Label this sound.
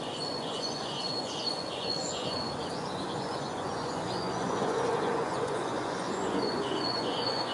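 songbird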